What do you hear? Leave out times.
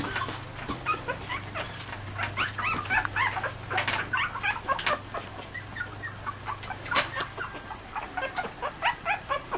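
Young Yorkshire terrier puppies whimpering and squeaking in short, high cries, with scattered small clicks and rustles.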